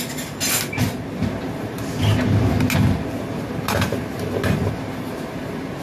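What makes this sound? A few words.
kitchen utensils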